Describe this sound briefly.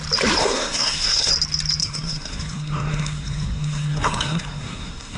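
Water splashing at the surface as a hooked fish is played near the bank.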